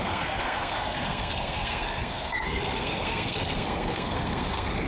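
Wind rumbling on the microphone over the faint running of electric 1/8-scale RC buggies on a dirt track, with a few light clicks.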